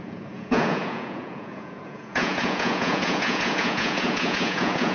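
Gunfire in a city street. A single loud shot about a second in echoes off the buildings, then from the middle on comes a long run of rapid shots fired in quick succession.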